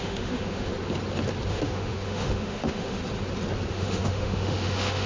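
Swarm of honeybees humming steadily around an open hive box they have just been shaken into, with newspaper crinkling and a few sharp crackles as it is packed in among them.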